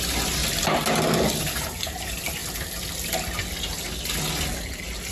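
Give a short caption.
Tap water running into a stainless steel sink and splashing over a skinned rabbit carcass as it is rinsed by hand.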